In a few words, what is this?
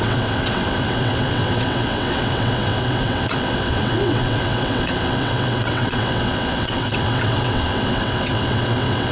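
fork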